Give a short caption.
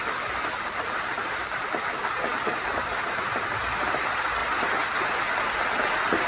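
Rain falling: a steady, even hiss with scattered drops ticking.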